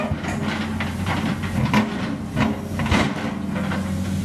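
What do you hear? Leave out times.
Heavy diesel engine of a Sumitomo SH200 excavator running under load, with scooter engines passing and irregular clatter and knocks of broken asphalt being dug and dropped.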